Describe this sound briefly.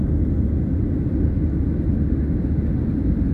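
Steady low rumble of an airliner in flight, heard inside the cabin at a window seat over the wing: engine and airflow noise.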